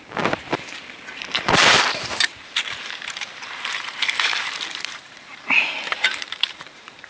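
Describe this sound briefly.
Fishing gear being untied and handled on dry leaf litter and stones: scattered rustles and clicks, with two sharp knocks.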